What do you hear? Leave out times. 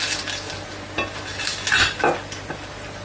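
A metal fork breaking through crisp, flaky baklava on a plate.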